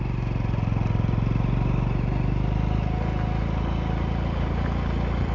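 A motor vehicle's engine running steadily at low road speed, with an even, low hum.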